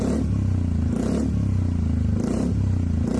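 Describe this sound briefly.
Yamaha XMAX 250 scooter's single-cylinder four-stroke engine running loud through a Burnout full-system exhaust with a long GP-style muffler.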